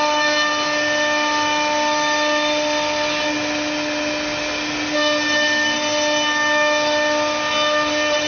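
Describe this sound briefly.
Wood-carving CNC router spindle running with a steady hum as its cutter machines grooves into a wooden panel. Higher whining tones come and go over the hum as the cut goes on.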